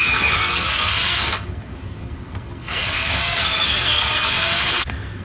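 Power drill pre-drilling screw holes in a pine one-by-two, in two runs of about two seconds each with a short pause between. The motor's whine dips and rises in pitch as it drills.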